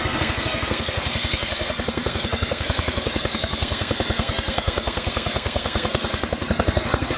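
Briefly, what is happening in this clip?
Engine-driven bench sawmill with a large circular blade ripping a mahogany log into boards. The engine runs steadily with an even, rapid pulsing, and the blade's cutting noise sits over it.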